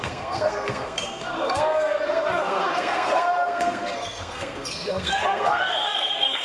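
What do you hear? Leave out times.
Handball being played in a large sports hall: the ball bouncing and slapping on the floor and players' voices calling out.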